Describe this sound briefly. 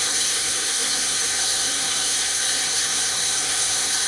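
Cordless drill running steadily with a diamond-tip bit grinding a hole through a bone china teacup: a steady whine over a grinding hiss, with the bit nearly through the china.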